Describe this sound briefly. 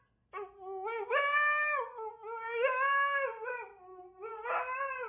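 Husky howling and 'talking': a string of wavering yowls that rise and fall in pitch.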